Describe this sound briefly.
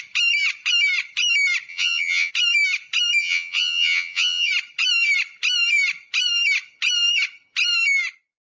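Eagle calling.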